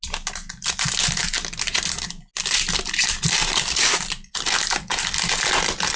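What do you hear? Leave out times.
Trading-card pack wrapper being crinkled and torn open by hand, in several bursts of rustling with short gaps between them.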